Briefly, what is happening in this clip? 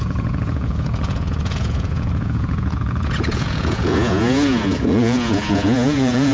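Quad bike (ATV) engine running.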